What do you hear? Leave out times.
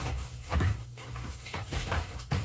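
A large dog and a puppy play-fighting on a plastic tarp: irregular scuffling, tarp rustling and knocks, mixed with dog vocal sounds.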